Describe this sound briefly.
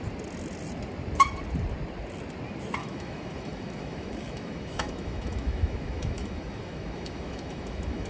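Trials bike being ridden over rocks.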